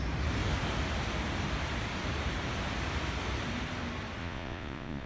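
Broad rushing noise of a shinkansen at a station platform. It swells about half a second in and fades gradually over the next few seconds.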